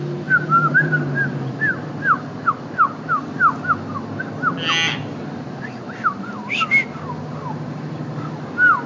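Common hill myna whistling runs of short, quick notes that swoop up and down, broken by a harsh squawk about halfway through and another near the end.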